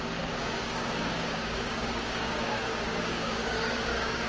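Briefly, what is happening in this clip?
A machine running with a steady low hum over an even wash of noise, unchanging throughout.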